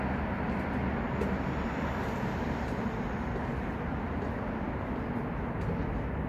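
Steady, low outdoor city rumble with no distinct events.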